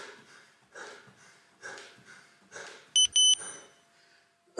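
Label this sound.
breathing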